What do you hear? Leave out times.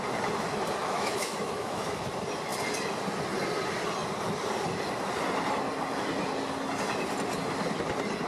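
Passenger coaches of an express train passing at speed: a steady rush and rumble of wheels on rail with clattering over the rail joints and a few sharp clicks.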